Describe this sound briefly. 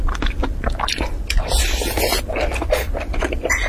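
Close-miked chewing of a mouthful of rice and braised pork belly.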